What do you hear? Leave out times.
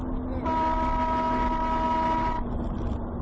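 Road and engine noise inside a moving car's cabin.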